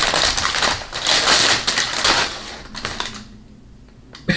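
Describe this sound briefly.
Brown packing paper crinkling and rustling as it is handled and pulled out of a cardboard box.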